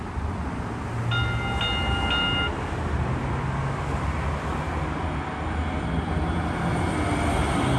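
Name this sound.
light rail train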